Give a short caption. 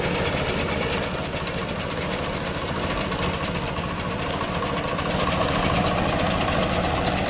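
Engine of a walk-behind rice reaper running steadily as the machine cuts its way through standing rice.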